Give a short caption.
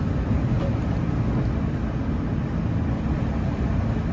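Running sound of a JR 311-series electric multiple unit heard inside the passenger car while travelling at speed: a steady, even rumble of wheels on rail and running gear.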